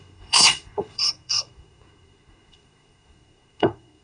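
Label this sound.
electric beep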